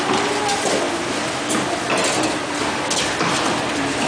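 Scattered knocks of tennis balls bouncing and being struck by children's rackets, a few seconds apart and echoing in a large indoor tennis hall, over a steady low hum.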